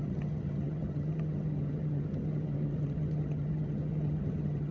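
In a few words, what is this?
car engine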